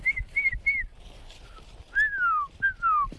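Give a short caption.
A person whistling to drive cattle: three runs of short, sharp whistled notes on one high pitch, each run ending in falling notes, the last run made mostly of downward glides.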